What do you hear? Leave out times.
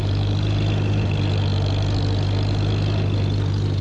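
1942 Farmall H tractor's four-cylinder engine running steadily under way, pulling a brush hog through tall grass.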